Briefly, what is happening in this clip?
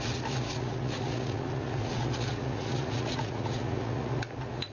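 Steady low hum throughout.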